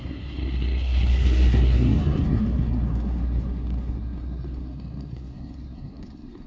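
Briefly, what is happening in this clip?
A car driving past on a snow-covered road.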